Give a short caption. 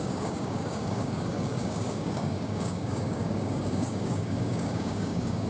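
Freight train of covered cement hopper wagons rolling past at close range: a steady rumble of wheels on rail with the clatter of wagons going over the track.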